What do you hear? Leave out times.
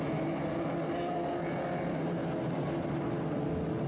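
Several Lightning sprint cars racing in a pack, their engines running together, loud and steady, with pitches shifting slightly against each other.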